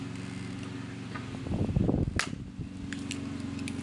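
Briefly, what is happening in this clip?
Axe splitting firewood on a chopping block.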